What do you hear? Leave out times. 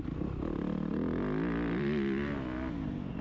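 Motocross dirt bike engine revving up and shutting off again and again as it is ridden round the track.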